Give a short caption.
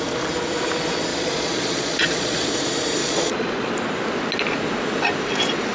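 Soft sizzling hiss with a few sharp crackles and pops from a whole chicken roasting on a spit over charcoal, over a steady low rush.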